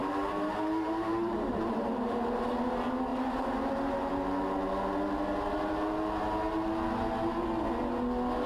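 Spec Boxster's Porsche flat-six engine at full throttle, heard from inside the cockpit, its pitch climbing steadily as the car accelerates. It drops sharply at two upshifts, about one and a half seconds in and near the end.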